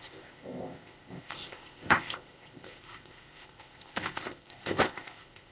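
Papers being handled, with a few short sharp knocks, the loudest about one and a half seconds in.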